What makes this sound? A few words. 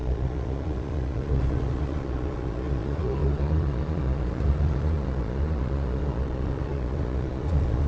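car interior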